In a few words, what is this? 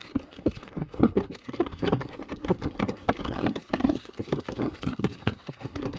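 heat gun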